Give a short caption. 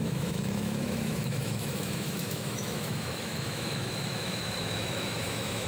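Steady road traffic passing close by: a stream of small motorcycles and scooters mixed with cars, engines humming continuously.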